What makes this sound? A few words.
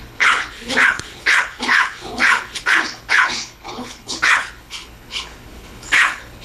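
dog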